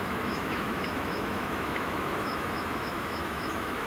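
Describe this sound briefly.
FS E656 electric locomotive approaching slowly, a steady running noise from the locomotive and its train.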